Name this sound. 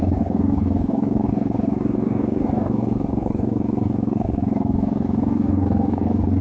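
motorcycle engine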